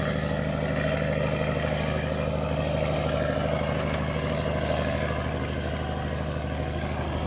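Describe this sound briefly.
Wooden fishing boat's diesel engine running steadily at speed, a deep even drone.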